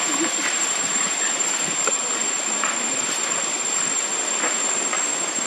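Steady outdoor ambience: an even hiss with a constant high-pitched whine, broken by faint scattered ticks and rustles.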